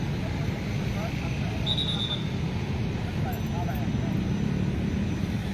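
Steady rumble of motorcycle and car traffic on a busy street, with faint voices in the background. About two seconds in, a brief high trilled tone sounds.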